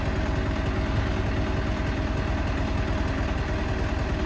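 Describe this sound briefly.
John Deere 5303 tractor's three-cylinder diesel engine running steadily at low speed.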